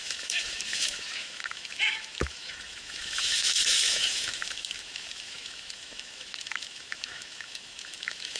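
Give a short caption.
Dry fallen leaves and twigs on a forest floor crackling and rustling as they are disturbed.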